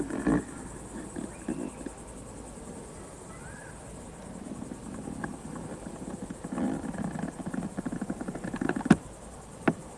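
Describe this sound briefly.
Crickets chirring as one steady, high-pitched trill, with a few brief knocks and rustles scattered over it.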